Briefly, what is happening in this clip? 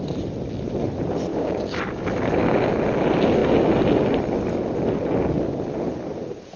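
Snowboard running through deep powder snow.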